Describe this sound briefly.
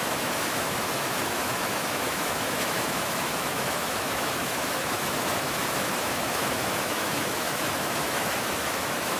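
Waterfall: water falling and rushing in a steady, unbroken hiss-like rush, strongest in the mid range, with no changes or separate sounds.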